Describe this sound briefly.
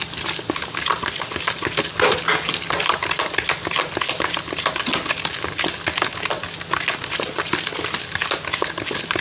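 Hand-stirring a soft butter, sugar and egg pastry mixture in a plastic bowl with a utensil: a dense, irregular run of quick scrapes and wet clicks.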